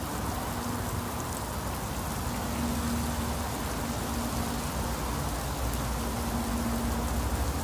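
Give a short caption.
Very heavy rain falling steadily on roofs, foliage and a wet paved lane, with a faint steady low hum underneath.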